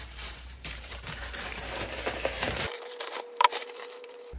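Thin plastic shopping bag rustling and crinkling as it is handled and a pot is pulled out of it, with one sharp click about three-quarters of the way through.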